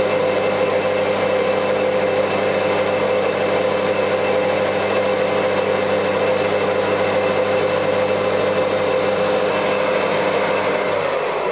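Metal lathe running with a steady hum, its chuck spinning a round bar while a carbide insert tool faces the end. The hum starts to die away near the end.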